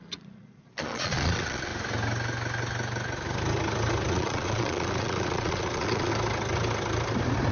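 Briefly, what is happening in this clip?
A few clicks and knocks from the tractor's metal fuel cap and tank.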